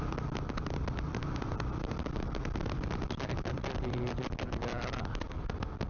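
A 2007 Yamaha Vixion's 150 cc single-cylinder four-stroke engine running while the motorcycle is ridden at about 40 to 50 km/h, heard along with road and wind noise and frequent crackles.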